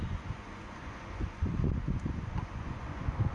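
Low, uneven rumble of air buffeting the microphone, coming and going in gusts.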